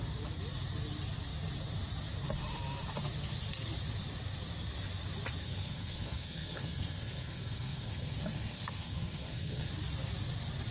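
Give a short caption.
Insects droning steadily at one high pitch, over a low rumble.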